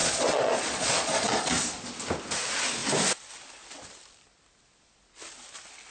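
A large cardboard shipping box being opened and handled: rustling and scraping of cardboard flaps with scattered knocks, cutting off abruptly about three seconds in, followed by faint rustling of paper packing.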